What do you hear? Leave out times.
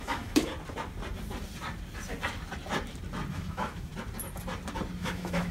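A dog panting in quick, even breaths as it works a scent search.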